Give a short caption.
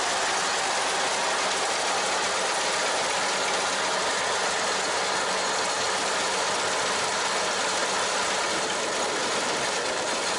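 Rice combine harvester running steadily, its engine and threshing machinery together.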